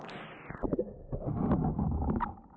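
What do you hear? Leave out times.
Steady rush of a small creek's flowing water that slowly grows louder.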